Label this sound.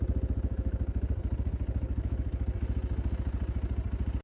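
motorcycle engine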